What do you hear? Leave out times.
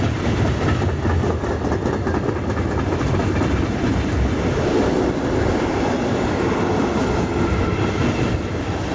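Container freight train wagons passing close by.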